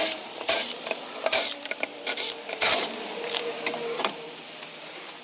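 Cordless impact wrench on a car's wheel nuts, hammering in several short bursts to loosen them, the loudest bursts near the start and about two and a half seconds in, with the motor whirring between.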